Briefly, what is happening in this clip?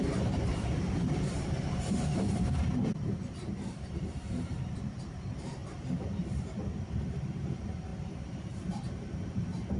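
Passenger train running along the track, heard from inside the carriage.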